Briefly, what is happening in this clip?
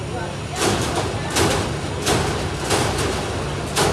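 Bus engine idling with a steady low hum, while several short, sharp clacks sound over it.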